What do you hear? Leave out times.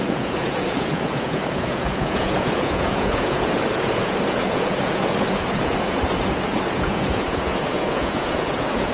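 Rocky stream rushing and splashing over small cascades: a steady, even rush of water.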